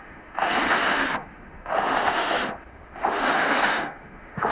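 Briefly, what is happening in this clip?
Goat being hand-milked into a bucket of frothy milk.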